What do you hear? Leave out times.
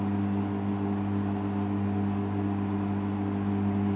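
Arçelik 5083 front-loading washing machine turning its drum in the wash phase, tumbling wet laundry.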